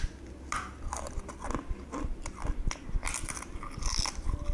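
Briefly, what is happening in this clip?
A person biting into and chewing crispy spiced fried chips, a dense run of sharp crunches and crackles with a few short pauses between bites.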